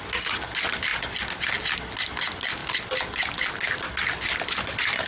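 A hand whisk beating a thick cream-cheese mixture in a glass bowl, a fast run of clicks and scrapes against the glass, about five or six strokes a second, as the melted butter is worked in.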